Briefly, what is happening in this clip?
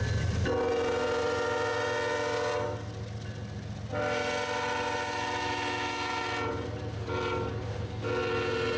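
Norfolk Southern diesel locomotives' air horn sounding a series of long blasts with short breaks, over the low rumble of the diesel engines as they approach.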